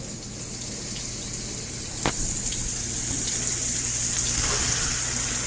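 Onions and garlic frying in hot oil in a wok, a steady sizzle that grows louder from about two seconds in as raw pork cubes are dropped in, with one sharp tap near that moment.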